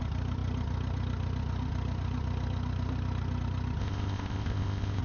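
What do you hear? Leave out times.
Tractor engine running steadily.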